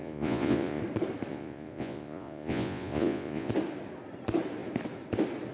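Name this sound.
fireworks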